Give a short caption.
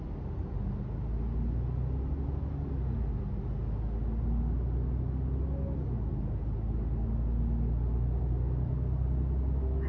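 Alexander Dennis Enviro500 double-decker bus heard from the lower deck.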